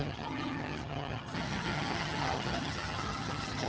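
Urban outdoor background noise: a steady hum of road traffic with faint voices. About one and a half seconds in, the background changes abruptly to a denser, steadier hiss.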